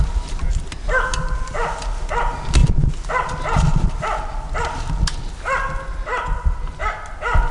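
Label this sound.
dog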